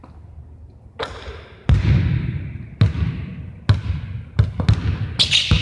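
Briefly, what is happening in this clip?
Basketball bouncing on a gym floor: a dozen or so irregularly spaced hits, each echoing through the large hall.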